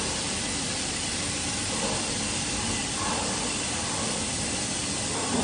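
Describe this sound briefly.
Steady loud hiss of the coolant spray nozzle on a CNC diamond-cut wheel lathe as its tool turns an aluminium rim.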